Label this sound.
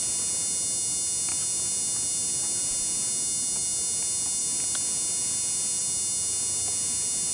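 mains hum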